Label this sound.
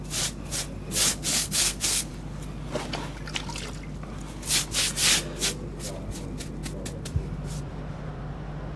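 mallet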